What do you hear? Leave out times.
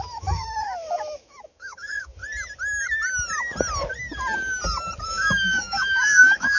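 Four-week-old beagle puppies whining and crying.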